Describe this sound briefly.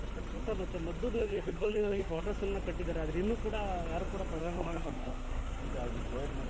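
A man speaking, over the steady low rumble of an idling car engine.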